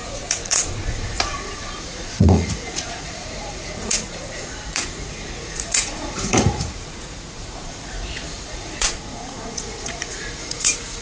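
Pliers and a thin metal pick working the metal shell of a phone charger cable's connector: scattered small sharp clicks and a few dull knocks, the loudest knock about two seconds in.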